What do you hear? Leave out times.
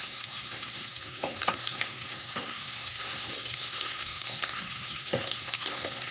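Onions frying in hot oil in a pan sizzle steadily while mashed potato is stirred into them with a wooden spatula, with a few light scrapes and taps of the spatula against the pan.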